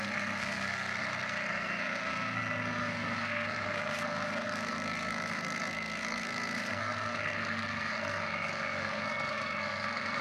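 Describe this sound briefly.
BMW R nineT's boxer-twin engine running at cruising speed on the open road, its pitch slowly dipping and rising a few times with the throttle, over a steady rush of wind and road noise.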